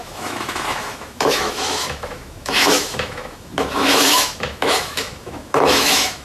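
Kitchen knife blade scraping across a plastic cutting board, pushing minced carrot off into a metal strainer bowl, in a series of rasping strokes about one a second.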